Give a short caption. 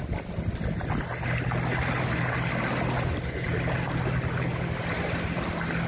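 People wading through shallow lake water.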